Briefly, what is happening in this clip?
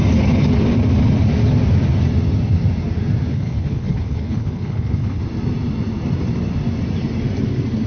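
DB Class 112 electric locomotive hauling a train of double-deck coaches past on the platform track.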